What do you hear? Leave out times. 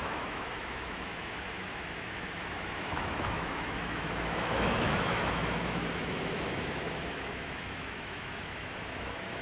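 Steady rushing of river water pouring over low step weirs, a small cascade.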